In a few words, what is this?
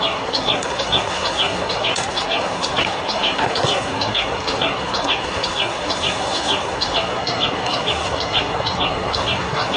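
chirping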